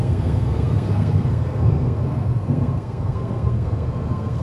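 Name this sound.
bus engine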